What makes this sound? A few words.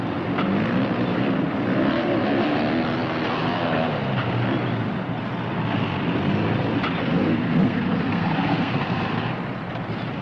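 engine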